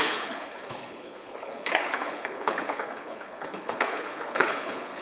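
Foosball rally on an Ullrich table: sharp knocks and clacks of the ball being struck by the plastic players and hitting the table walls. A loud hit comes at the start and a few more follow about a second or two apart.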